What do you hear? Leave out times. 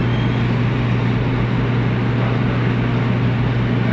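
Steady low hum under an even hiss, unchanging throughout, with no distinct events.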